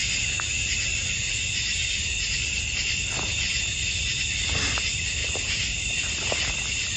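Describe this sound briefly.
Steady night chorus of crickets and other insects, a constant high-pitched trilling in several layers, with a few faint steps and snaps on leaf litter and twigs.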